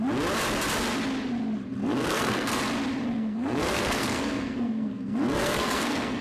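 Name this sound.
car exhaust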